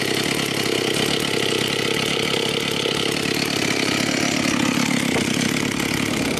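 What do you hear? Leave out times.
Stihl 064 AV two-stroke chainsaw idling steadily.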